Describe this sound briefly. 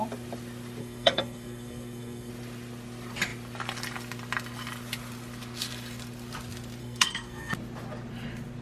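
Home cooking sounds.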